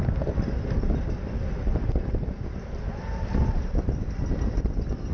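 Wind buffeting a bike-mounted action camera's microphone at racing speed, mixed with tyre and road noise from a pack of road bikes. A short faint high tone sounds about three seconds in.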